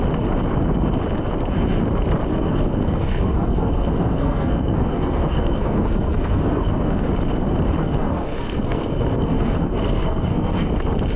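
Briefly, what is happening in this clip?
Wind rushing over the microphone and gravel bike tyres rumbling on a dirt forest road, a steady loud noise while riding.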